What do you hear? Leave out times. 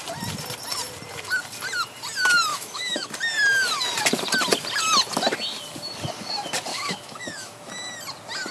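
Entlebucher Mountain Dog puppies whining and squeaking: many short, high, sliding calls one after another, with a few sharp knocks now and then.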